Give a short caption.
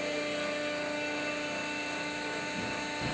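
CNC router spindle running at a steady high whine while its bit cuts a profile into a block of wood, with the hiss and rasp of chips being thrown into the brush dust shoe.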